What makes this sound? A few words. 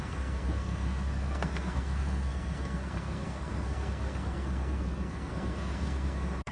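boat engine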